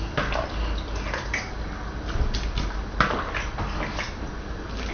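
Pieces of washed fish and stockfish being dropped one at a time into a pot of soup: a string of soft wet plops and drips, with a low steady hum underneath.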